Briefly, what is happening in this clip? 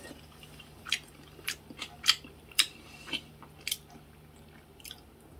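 A person chewing food close to the microphone: many short, irregular crunches and clicks, faint overall.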